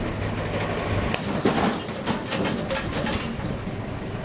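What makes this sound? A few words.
anchor bolt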